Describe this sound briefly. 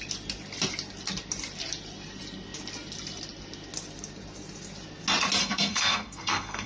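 Stainless steel colander and mixing bowl clinking and knocking as raw chicken pieces are tipped from the colander into the bowl by hand.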